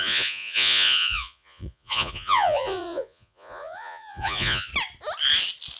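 A baby laughing in several bursts of high, squealing laughs that slide down in pitch, with short pauses between.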